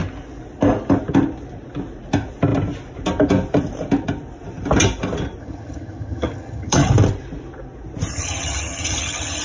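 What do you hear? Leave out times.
A kitchen knife tapping and scraping chopped onion and green pepper across a wooden cutting board: irregular knocks.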